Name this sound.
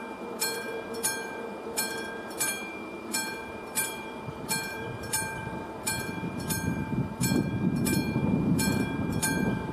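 crossing bell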